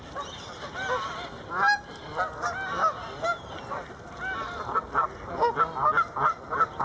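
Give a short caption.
A flock of Canada geese honking, many short calls overlapping.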